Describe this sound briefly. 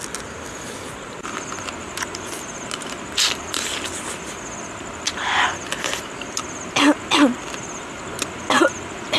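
Close-up eating sounds of a person biting and chewing cooked crab.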